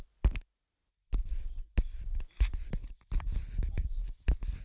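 Loud, uneven rustling and bumping close to the microphone, with sharp clicks and a short dead gap about a second in.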